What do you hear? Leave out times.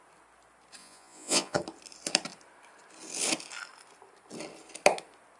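Kitchen knife cutting into a tomato on a plastic cutting board: irregular crisp slicing and sharp taps of the blade, in short clusters with pauses between.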